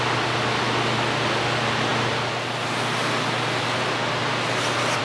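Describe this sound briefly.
Steady low machine hum with an even hiss over it, as of a motor or fan running continuously.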